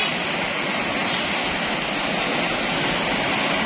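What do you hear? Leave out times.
Floodwater rushing and churning past a concrete bridge embankment: a steady wash of turbulent water.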